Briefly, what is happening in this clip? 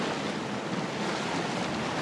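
Steady rush of water washing along a sailboat's hull as it moves through the sea, with wind noise on the microphone.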